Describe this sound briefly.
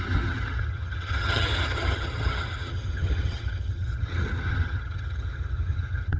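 Wind rushing over a pole-mounted action camera's microphone as a snowboard slides and carves across packed snow, a steady low rumble with a scraping hiss that swells several times.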